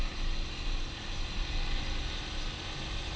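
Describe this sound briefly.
Motorbike riding in heavy city traffic: steady wind and engine rumble.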